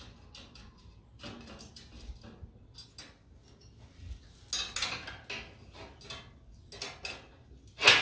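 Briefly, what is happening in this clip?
Hand tools working steel railway switch parts: small metal clicks and clinks.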